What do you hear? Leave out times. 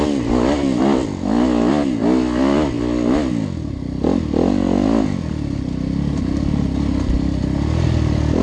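Engines revving up and down again and again, several at once, loud throughout, with the pitch climbing and dropping in repeated sweeps.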